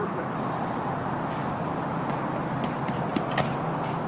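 A pole vaulter's run-up: a few sharp footfalls on the rubber track growing through the second half, with a louder knock near the end as the pole is planted, over a steady outdoor noise bed.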